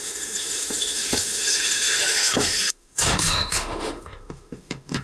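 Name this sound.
water tap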